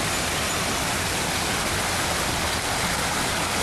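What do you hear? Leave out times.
A steady rushing noise that holds even throughout, with no distinct sounds standing out from it.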